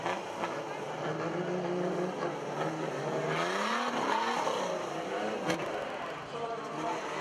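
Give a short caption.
Engines of several old banger-racing saloon cars running and revving, their pitch rising and falling again and again as they drive slowly at low speed.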